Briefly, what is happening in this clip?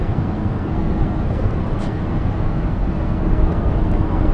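City street traffic: a steady hum of cars.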